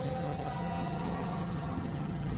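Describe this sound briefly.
Fire apparatus and ambulance passing on an emergency response: two short, very loud horn blasts.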